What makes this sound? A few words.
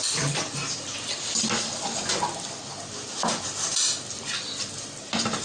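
spoon stirring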